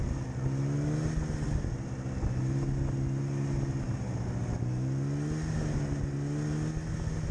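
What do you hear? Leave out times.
Snowmobile engine running while under way, its pitch repeatedly gliding up, holding.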